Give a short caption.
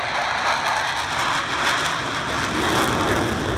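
Four twin-engine F/A-18 Hornet jets flying low in close formation.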